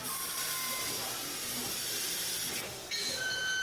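Plasma cutting torch on a CNC plasma tube notching machine cutting through metal tube: a loud, steady hiss. A steady high tone joins it about three seconds in.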